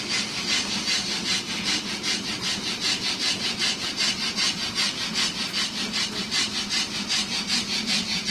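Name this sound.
model train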